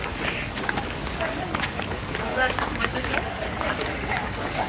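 Steady street background noise with faint, scattered voices of people nearby.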